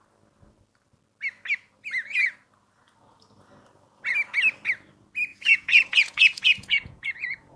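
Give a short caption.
Ducklings peeping.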